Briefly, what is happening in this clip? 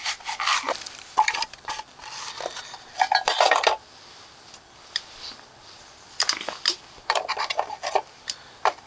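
An aluminium mess tin being scraped out and wiped by hand, in irregular short scrapes and rubs with sharp metallic clinks of a utensil against the tin.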